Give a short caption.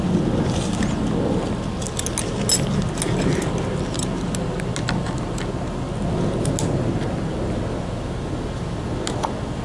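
Steel retaining ring being worked onto the splined clutch hub of an NP246 transfer case with snap-ring pliers.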